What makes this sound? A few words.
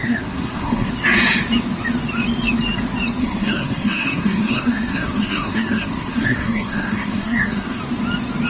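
hawk chicks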